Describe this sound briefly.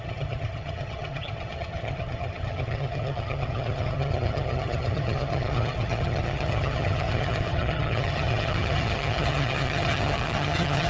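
ALCO WDM-3D diesel locomotive approaching at speed, its engine rumble growing steadily louder as it nears.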